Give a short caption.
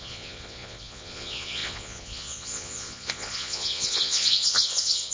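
Several songbirds singing and chirping in spring woodland, over footsteps on a dirt trail.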